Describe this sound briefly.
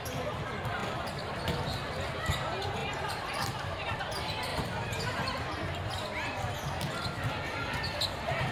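Busy volleyball tournament hall: a steady babble of many voices, with volleyballs being struck and bouncing throughout.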